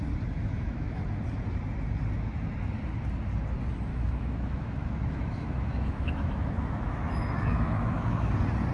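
City street traffic noise at a junction: a steady wash of road noise with low rumble, swelling somewhat louder in the last few seconds as vehicles pass.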